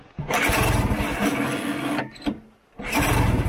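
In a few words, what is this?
snowmobile engine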